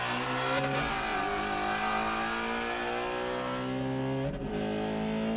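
V8 engines at full throttle in a side-by-side race, heard from inside the cabin of a manual C6 Corvette with its LS3 V8 on headers and cold air intake. The engine note holds a loud, steady drone with slowly shifting pitch. It breaks briefly near the end.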